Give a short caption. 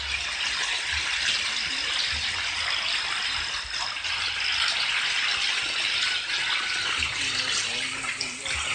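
Steady splashing and churning of water as a dense crowd of fish thrash in a shallow, nearly drained biofloc tank, with low wind buffeting on the microphone.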